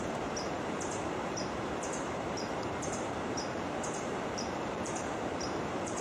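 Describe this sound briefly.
Forest ambience.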